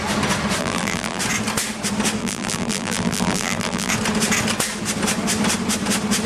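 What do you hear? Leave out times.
Amanco 8 HP Mule Team hit-and-miss stationary petrol engine running, with a rapid, even clatter over a steady low hum.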